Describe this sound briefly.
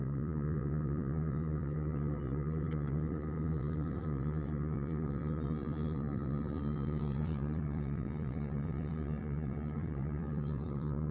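A vehicle engine drone, steady and unbroken, with a constant low hum under an even rushing noise.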